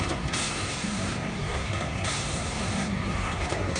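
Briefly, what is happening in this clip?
Rotary premade-pouch packing machine running in its cycle.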